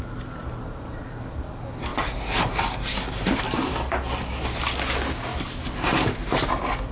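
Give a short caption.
Bubble-wrap packaging and a cardboard box being handled.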